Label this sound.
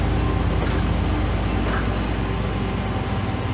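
diesel locomotive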